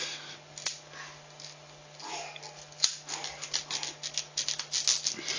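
Hands handling a glass 3D-printer bed with a plastic printed part stuck to it: scattered small clicks, taps and scrapes, more frequent in the second half, over a steady low hum.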